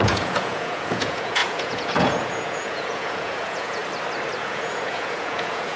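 A door being shut: a cluster of knocks and rattles in the first half-second, a few lighter clicks, then one sharp bang a little over one and a half seconds in.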